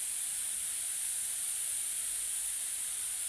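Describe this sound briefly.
Gravity-feed spray gun spraying red paint: a steady, high compressed-air hiss that runs without a break.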